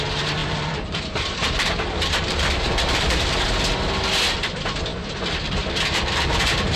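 Mitsubishi Lancer Evolution IX rally car heard from inside the cabin at stage speed: the turbocharged four-cylinder engine running hard, with gravel clattering against the underbody and wheel arches. The noise dips briefly twice, about a second in and near five seconds.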